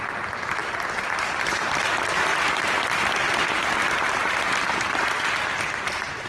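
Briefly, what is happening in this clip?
Audience applauding.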